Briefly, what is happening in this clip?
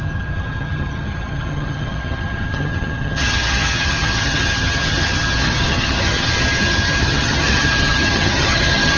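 TEP70BS diesel locomotive's 16-cylinder diesel engine running under a steady high whine as it starts a passenger train and pulls it away.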